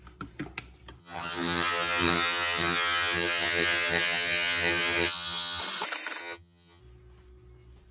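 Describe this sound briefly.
Electric hand mixer beating a thin batter of milk, melted butter, oil and eggs.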